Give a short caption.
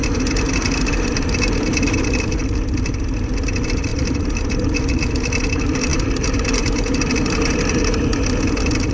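Soapbox cart coasting downhill at speed: a loud, steady rumble of its wheels rolling on asphalt, with the vibration of the cart picked up by a camera mounted on it.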